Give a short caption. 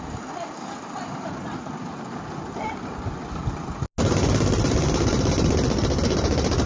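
Metal roller slide rattling loudly and rapidly as a rider goes down it over the spinning steel rollers.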